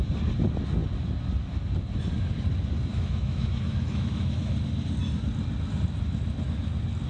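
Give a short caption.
Freight train of covered hopper cars rolling past: a steady low rumble of steel wheels on the rails.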